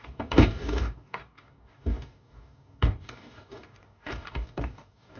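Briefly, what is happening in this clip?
Irregular clicks, knocks and rattles of circular saw parts and housing pieces being handled and fitted together during reassembly.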